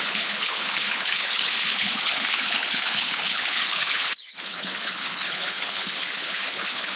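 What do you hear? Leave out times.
Small limestone waterfall's water splashing down onto moss-covered rock close by.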